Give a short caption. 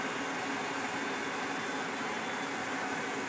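Steady mechanical hum and whir of 35mm film projection equipment running, with film platters turning and projectors running interlocked on one print.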